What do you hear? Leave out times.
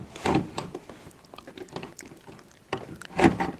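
BenQ GW2480 monitor being fitted onto its stand's steel rods: a series of hard knocks and clunks of the parts meeting.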